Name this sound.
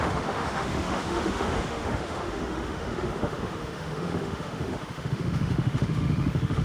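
motorcycle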